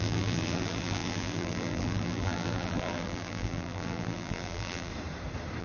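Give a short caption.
Engineering-train wagons loaded with concrete sleepers rolling past: a steady rumble and clatter of wheels on rail.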